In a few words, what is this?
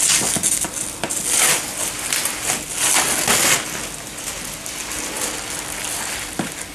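plastic film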